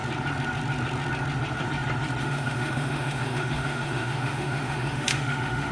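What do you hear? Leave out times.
Hardinge TFB-H super-precision toolroom lathe running under power with its carriage power feed engaged.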